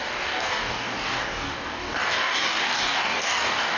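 Ice hockey play: skates scraping the ice and sharp clacks of sticks and puck. The noise gets louder about two seconds in, with a hiss of skate blades and several quick clacks.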